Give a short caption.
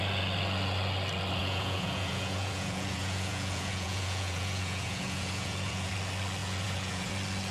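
Longtail boat's engine running steadily at cruising speed, with water rushing and splashing along the hull.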